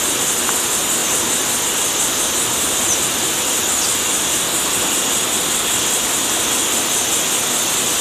calm and monotone ambience at the border of the forest, São Sebastião da Grama - SP, Brasil - calm and monotone ambience at the border of the forest with intensification of insects in the ending
Arquivo sonoro de um vídeo que fiz enquanto gravava um macaco sauá no alto de uma embaúba.